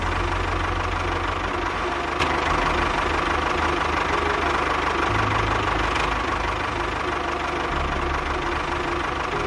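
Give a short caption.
Tractor engine running steadily with a low, rapid knocking chug.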